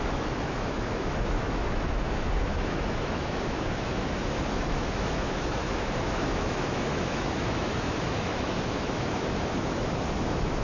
Taitung City, Taiwan - Sound of the waves
At the beach, Sound of the waves, Zoom H6 M/S, Rode NT4
Taitung County, Taiwan, 15 January